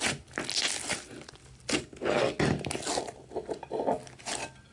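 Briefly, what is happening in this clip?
Hands squishing and poking glossy slime mixed with beads and glitter.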